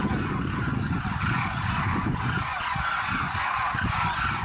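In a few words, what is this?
crane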